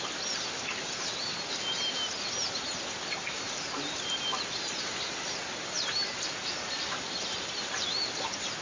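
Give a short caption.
Steady rain falling, with small birds chirping and calling through it in short notes and a few sharp close drips.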